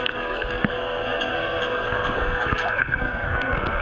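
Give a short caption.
Muffled sound heard underwater through a camera housing: a steady hum of several even tones with small gurgles and clicks.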